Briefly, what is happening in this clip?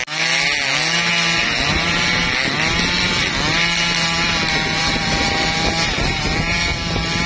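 Two-stroke chainsaw running continuously, its engine speed rising and falling as it works through teak wood.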